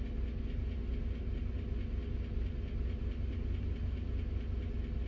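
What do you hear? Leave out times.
A GMC Sierra's 5.3-litre direct-injected V8 idling steadily while a scan tool runs the injector balance test, pulsing one injector at a time. The engine carries a P219B fuel-imbalance fault that the mechanic puts down to failing injectors and carbon deposits on the intake valves.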